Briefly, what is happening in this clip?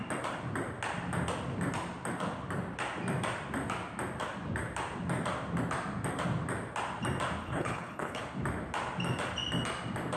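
Fast, steady table tennis rally.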